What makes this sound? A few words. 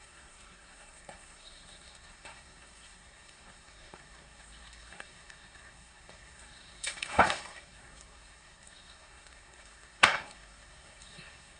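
water splash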